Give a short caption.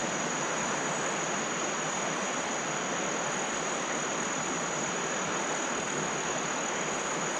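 Insects calling in the summer riverbank vegetation: a steady, unbroken high-pitched trill over a faint even hiss.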